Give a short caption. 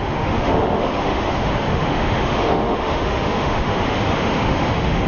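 Wind rushing over a handheld action camera's microphone in tandem paraglider flight: a loud, steady, even rush of noise with no clear tones.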